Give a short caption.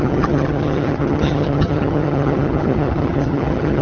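Steady road and engine noise inside a moving car's cabin.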